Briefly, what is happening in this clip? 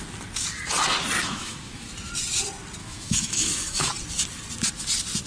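Dry red dirt blocks crushed and crumbled in bare hands, with irregular gritty crackling as powder and fragments trickle onto loose dirt.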